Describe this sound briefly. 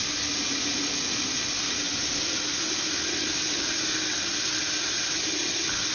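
Compressed-air-driven Vacula vacuum tool hissing steadily as it sucks brake fluid out of a master cylinder reservoir through a tube.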